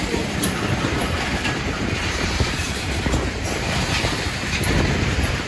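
Open-top rock cars of a freight train rolling past close by: a steady rumble and rattle of steel wheels on the rails, with a few sharp clicks as wheels cross rail joints.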